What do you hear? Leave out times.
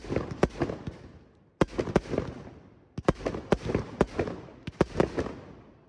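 Fireworks display: aerial shells bursting in a continuous barrage.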